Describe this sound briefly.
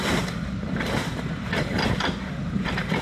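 A motorcycle engine running low and steady, with several sharp knocks and clicks over it.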